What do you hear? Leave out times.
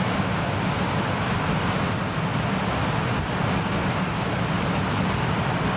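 Water pouring over a low concrete river weir: a steady rushing noise that never lets up.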